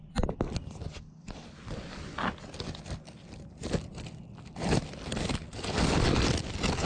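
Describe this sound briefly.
Footsteps crunching on a gravel driveway, with irregular knocks and scuffs close to the microphone.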